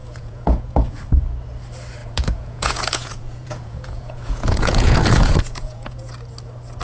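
Trading cards and their plastic packaging being handled: a few sharp clicks and taps, then a louder crinkling, tearing rustle about four and a half seconds in.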